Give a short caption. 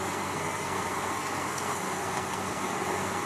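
Diesel engines of a rotary snow blower and a dump truck running steadily while the blower casts snow through its raised chute into the truck bed.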